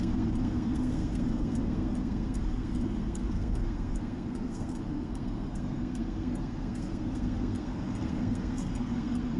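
Steady road and engine noise of a car driving on a highway, heard from inside the cabin: a low, even rumble with a few faint light clicks.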